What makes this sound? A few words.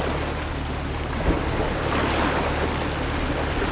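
boat wake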